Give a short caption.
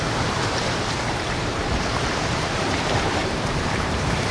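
Motorboat running on open water: a steady rush of water and wind over a low engine drone.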